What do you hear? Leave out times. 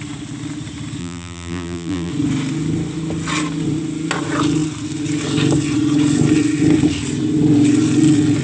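A spatula stirring and scraping a thick sweet corn and coconut milk mixture in a metal wok over a wood fire. The mixture sizzles, and the utensil clicks irregularly against the pan.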